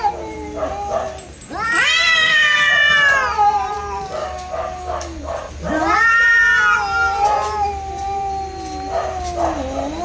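Two cats facing off, caterwauling at each other: long drawn-out yowls that swell and fall about four times, with a lower moaning wail carrying on between them.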